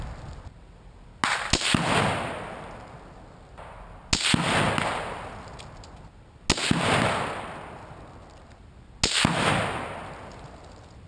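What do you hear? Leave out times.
Ruger Precision Rifle in 6.5 Creedmoor firing a ladder of 147-grain ELD-M handloads.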